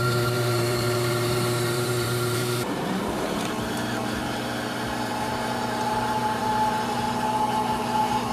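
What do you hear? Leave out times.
Office coffee machine running as it brews and dispenses a latte into a cup.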